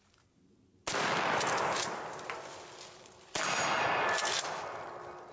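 Ithaca Model 37 12-gauge pump shotgun firing slugs: two shots about two and a half seconds apart, with a third at the very end, each followed by a long echoing tail. Steel targets ring after the hits.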